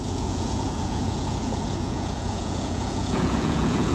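Diesel tractor engine running steadily with its mounted mustard thresher (hadamba) working. The sound grows louder near the end.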